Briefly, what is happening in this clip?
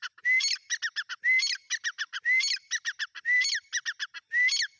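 Francolin (dakhni teetar) calling: three single rising calls.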